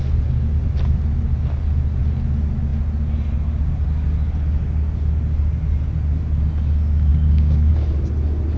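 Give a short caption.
A steady low rumble.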